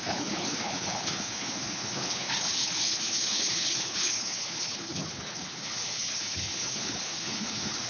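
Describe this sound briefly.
Roll seaming and assembly line for dishwasher tubs running: a steady machinery hum with metal clanks and short bursts of compressed-air hiss from the pneumatics.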